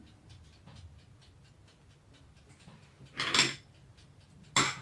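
Mostly quiet room tone, broken twice by a short scrape of a metal spoon in a small glass bowl of pastry cream: once about three and a half seconds in, and again near the end.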